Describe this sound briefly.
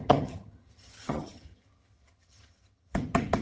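A flat meat pounder beating a thin slice of roe deer steak flat through plastic film on a plastic cutting board.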